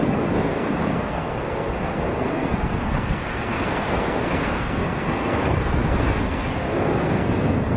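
Whitewater rapids rushing loudly and steadily around a kayak running the creek, right at the camera's microphone. The sound is muffled for a moment at the very start, then the full hiss of the water opens up.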